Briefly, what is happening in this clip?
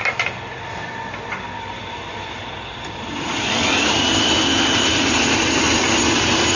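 A few short knocks.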